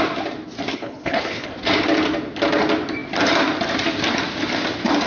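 Long-handled ladle working rice in a large aluminium pot of boiling water and ghee, making a series of irregular short scraping strokes, about one or two a second.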